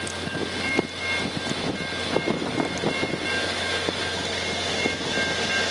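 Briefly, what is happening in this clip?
Via Rail passenger cars rolling past close by: a steady rumble with the clickety-clack of wheels over rail joints.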